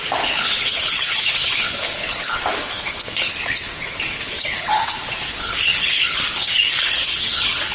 Reserva Nacional Tambopata, Peru - Rainforest atmospere
Rainforest atmosphere recorded in Tambopata National Reserve, Perú.